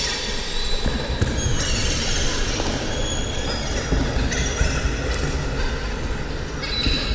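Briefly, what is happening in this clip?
Train wheels squealing on rails: shrill steady tones that keep jumping in pitch, over a low rumble.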